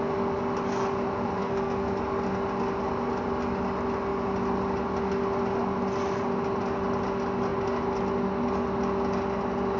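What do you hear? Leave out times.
Small sawdust pellet mill running steadily under load, pressing sawdust into fuel pellets: an even mechanical hum with one strong drone, and a few faint ticks scattered through.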